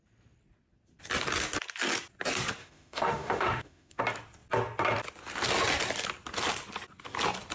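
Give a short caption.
Plastic snack wrappers and packaging crinkling and rustling in irregular bursts as packets are handled and packed into a clear plastic storage bin.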